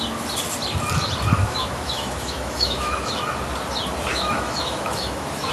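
A bird chirping over and over, about two short falling chirps a second, with soft thumps and scuffles from two dogs wrestling on a stone terrace.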